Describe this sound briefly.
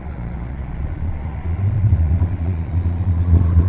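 CAF Urbos 100 tram in motion.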